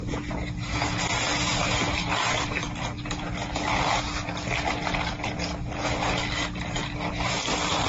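Crinkling of a paper sandwich wrapper and quiet biting and chewing of a croissant sandwich, with two louder crinkles about two and a half seconds in and near the end.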